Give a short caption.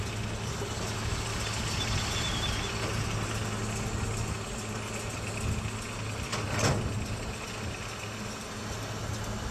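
John Deere tractor and round baler baling hay: a steady low engine drone with the baler's machinery running.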